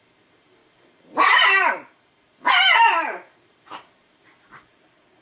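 Husky puppy giving two loud yelping barks about a second apart, each sliding down in pitch: a puppy protesting at a cat that won't play.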